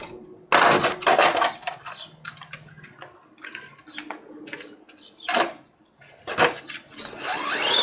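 RC truck landing hard off a plywood jump about a second in, a loud crash with clattering, then scattered knocks and rattles as it drives over the dirt, two sharper knocks later on, and its motor whining up again near the end.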